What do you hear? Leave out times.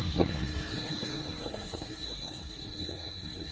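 Synergy E5 electric RC helicopter in flight while manoeuvring, with a steady high whine from its electric motor drive over the low rush of the rotor blades.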